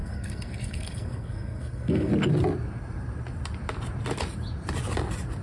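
A few light clicks and taps as a marine rocker switch panel and its gasket are handled and fitted into place, over a low steady background. A brief pitched sound, the loudest thing here, comes a little over one and a half seconds in.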